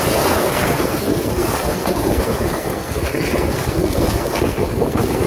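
Small sea waves washing and splashing over shoreline rocks, a steady rise and fall of surging water, with wind buffeting the microphone.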